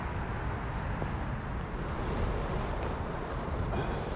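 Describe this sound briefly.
City road traffic heard from a moving bicycle: the engines and tyres of nearby cars and buses running, with wind rumbling on the microphone.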